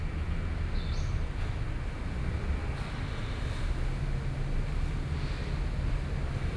Sitting in the park, Environmental sounds, Parents and kids, Binaural recordings, Zoom H4n+ Soundman OKM II
Zhongshan District, Taipei City, Taiwan